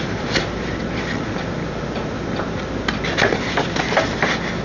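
Pages of a small paper owner's manual being turned and flicked, a few light, irregular paper ticks over a steady low hum.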